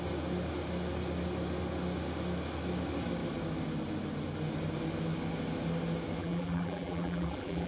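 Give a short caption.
Large diesel engines of heavy mining machinery running, a loud steady drone.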